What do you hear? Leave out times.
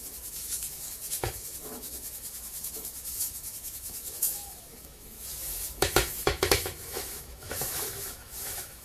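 Blended dried shrimp and ant-egg powder being sifted through a metal mesh sieve by hand: faint scratchy rubbing and rustling of the powder on the mesh, with scattered light taps.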